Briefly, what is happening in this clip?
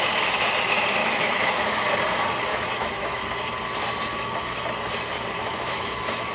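Horizontal metal-cutting bandsaw running, its blade cutting through a metal tube fed down by hand.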